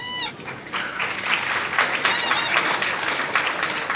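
Audience applauding, with two short high-pitched whoops of cheering: one right at the start and one about two and a half seconds in.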